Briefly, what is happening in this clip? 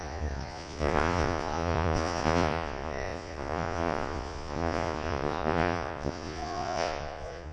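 Paintball scrimmage: indistinct shouting from players across the field, mixed with thuds and pops of impacts and marker fire.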